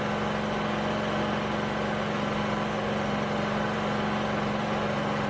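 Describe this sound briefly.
Portable gasoline generator running steadily, reading about 80 dB on a sound meter.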